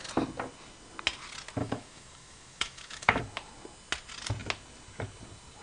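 Small knife slicing rounds off a cucumber held in the hand, with a dozen or so short, irregular clicks as the blade cuts through and the slices drop into a plastic lunch box.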